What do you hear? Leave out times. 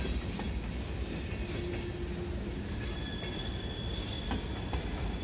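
Freight train of empty centerbeam flatcars rolling past close by, a steady low rumble with the steel wheels clicking over the rail joints.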